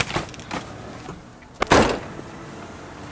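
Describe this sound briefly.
SUV door and bag handling: a sharp click as the door opens, a couple of lighter knocks as the duffel bag is pulled out.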